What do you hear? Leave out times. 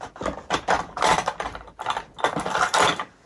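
Hard objects clattering and knocking in an irregular run of clicks and rattles: tools being rummaged through on a workbench while hunting for a knife.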